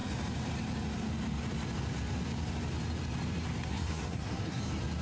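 Steady engine drone and road noise of a moving bus, heard from inside the cabin, low and even with no change in speed.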